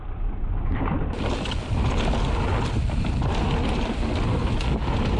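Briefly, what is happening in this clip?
Wind buffeting the camera microphone over the hiss and rumble of mountain-bike tyres rolling fast on a dirt trail, with the clatter and knocks of the bike over bumps.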